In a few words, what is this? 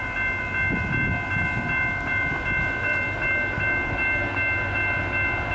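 crossing bell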